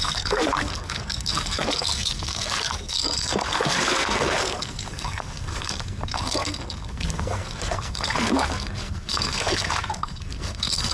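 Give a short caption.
Water splashing and sloshing in irregular surges as a hooked striped bass thrashes at the surface and gloved hands work in the water to free it.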